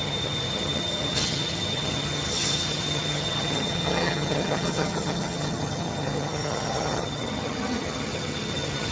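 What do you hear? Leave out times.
Mazak Power Center V-15N vertical machining center milling a forged front axle I-beam: continuous metal-cutting machine noise that swells and eases.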